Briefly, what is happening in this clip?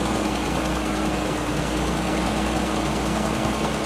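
International R-185 fire truck's engine idling steadily on its first start after sitting about six years.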